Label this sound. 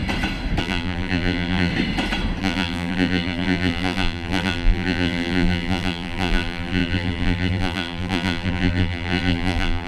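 freight train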